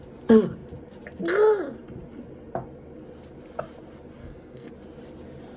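A person's wordless reaction to tasting gummy candy: a short exclamation about half a second in, then a drawn-out groan that rises and falls in pitch. After that only a couple of light clicks.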